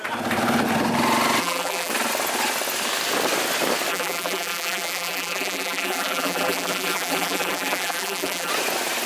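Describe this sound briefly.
Street traffic: small motorcycles and motorcycle-sidecar tricycles running and passing close by, with indistinct voices in the background.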